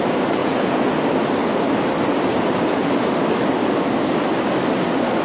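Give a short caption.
Steady rush of moving river water, an even hiss with no breaks.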